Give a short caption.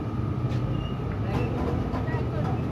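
Busy street-food stall ambience: a steady low rumble with background voices and scattered clatter.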